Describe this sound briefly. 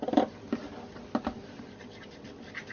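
Hands handling small things on a table: a plastic bottle with a flip-top cap, cotton swabs and a rubber climbing-shoe sole. The handling gives scratching and a few sharp clicks.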